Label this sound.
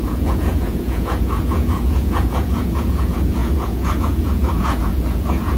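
glue gun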